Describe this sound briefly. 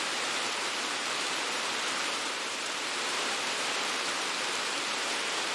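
Steady rain.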